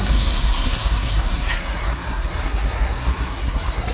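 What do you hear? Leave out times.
Outdoor park ambience.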